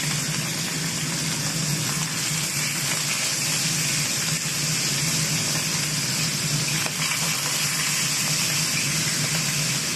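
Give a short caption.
Pieces of scabbard fish sizzling steadily in shallow oil in a wok, over a steady low hum.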